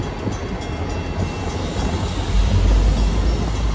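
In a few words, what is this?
freight train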